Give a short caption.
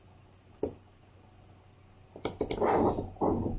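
Irregular clicks of a computer mouse and keyboard, single sharp clicks scattered through.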